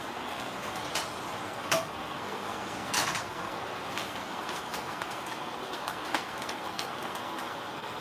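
Shrimp sizzling steadily as they sauté in a frying pan, with a few clinks of utensils and containers: a sharp clink about one and a half seconds in and a short rattle about a second later.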